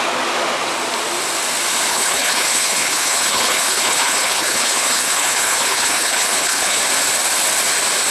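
Water tumbling over a small rocky cascade into a garden stream: a steady rushing sound.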